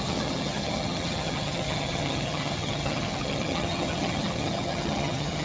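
Engine of a KC-3M crawler rotavator running steadily under load as it tills wet rice-paddy soil.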